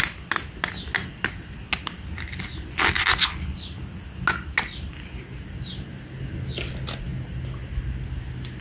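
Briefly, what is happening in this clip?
Velcro-joined toy plastic fruit being cut with a plastic toy knife: repeated sharp plastic clicks and taps, with short Velcro rips as the halves are pulled apart.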